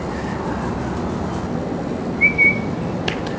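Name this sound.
whistle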